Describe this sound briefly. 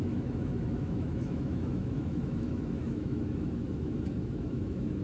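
Boeing 737-700 cabin noise: a steady low rumble of the CFM56-7B jet engines and rushing air heard from inside the passenger cabin, holding even without rising or falling.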